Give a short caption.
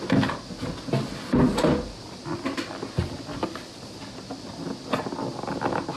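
Objects and packaging being handled: a few scattered knocks and taps.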